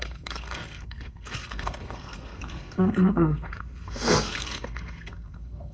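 Close-up eating sounds: a bite into a soft flour-tortilla burrito filled with barbacoa and rice, then wet chewing with many small mouth clicks. A short hum from the eater comes a little past two and a half seconds in.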